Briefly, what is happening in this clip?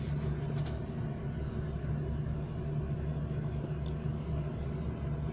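A steady low mechanical hum at one constant pitch.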